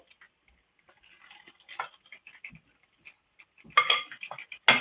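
Kitchen utensils knocking and scraping against cookware: scattered light clinks and a short scrape, then two loud clatters about four and five seconds in.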